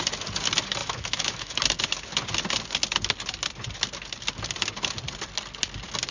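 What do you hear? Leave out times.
Pea-sized hail mixed with rain drumming on a car's roof and windshield, heard from inside the car: a dense, steady, loud clatter of countless small impacts.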